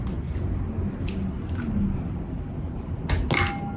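Eating cooked crab: quiet chewing and small clicks and crunches as crab shell is picked apart by hand. About three and a half seconds in comes one sharp, loud crack followed by a short ringing note.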